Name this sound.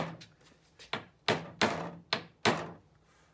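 hammer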